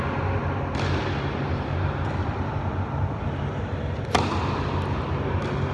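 Tennis serve: a racket strikes the ball once with a sharp crack about four seconds in, echoing briefly in the large hall, after a softer ball bounce on the court about a second in. A steady low hum runs underneath.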